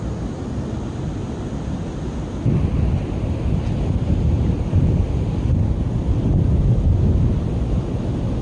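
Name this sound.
wind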